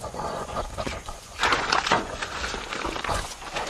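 Manure being shovelled off the bed of a small utility vehicle: a few scraping, thudding strokes of the shovel, the loudest about halfway through, over a low rumble.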